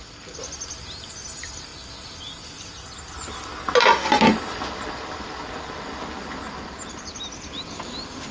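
Two sharp clinks on the stainless steel wok, about half a second apart, around halfway through, over faint bird chirps in the background.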